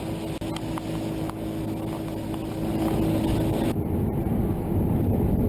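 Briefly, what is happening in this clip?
Mercury outboard motor running at speed on an aluminum boat, a steady engine tone under wind and water rush.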